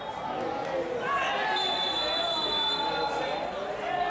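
Referee's whistle: a brief toot, then one long blast of about two seconds, stopping play. Players' voices shout around it.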